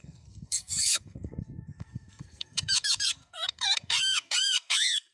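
Rose-ringed (Indian ringneck) parakeet calling: a short shrill call about half a second in, then a quick run of about eight loud, shrill calls, each rising and falling in pitch, that stops about a second before the end.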